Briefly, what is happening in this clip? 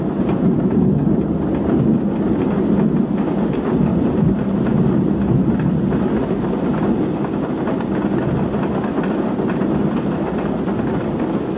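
Heavy rain falling in strong wind: a steady, dense rush, weighted to the low end.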